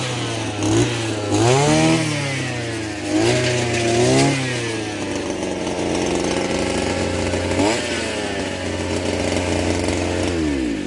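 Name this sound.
brush cutter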